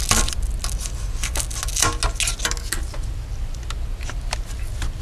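A prying tool clicking and scraping as it is worked between a laptop's screen lid and LCD panel to break the double-sided tape, then the panel being lifted out. Two sharp clicks, about a third of a second in and about two seconds in, stand out among lighter ticks and rustles.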